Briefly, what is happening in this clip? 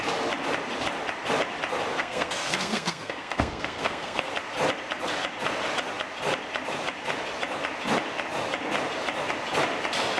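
Inline filling machine running: a steady mechanical clatter with many small clicks and knocks from the conveyor and the pneumatic fill heads.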